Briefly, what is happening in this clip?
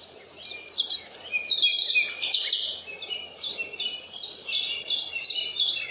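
A dense chorus of birds chirping and calling, over a continuous high trill that pulses rapidly and evenly.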